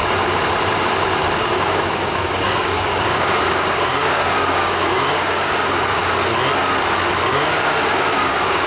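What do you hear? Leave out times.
Freshly rebuilt Vespa 400 two-stroke twin-cylinder engine running on a test stand just after a cold start on choke, steady throughout.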